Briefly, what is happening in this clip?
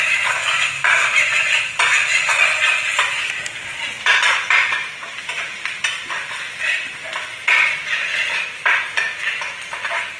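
Metal spatula stirring in a small metal wok, scraping and tapping the pan in irregular sharp strokes, over a steady sizzle of hot oil frying on the gas burner.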